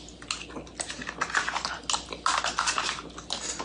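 A person eating pudding as fast as possible: faint, irregular wet mouth and swallowing sounds with small clicks, thickest in the middle and stopping just before the end.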